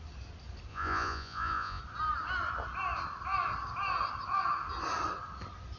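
A crow cawing over and over, about two short caws a second, starting about a second in and stopping after some four seconds.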